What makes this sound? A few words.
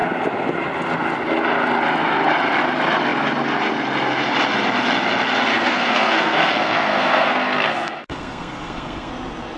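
jet aircraft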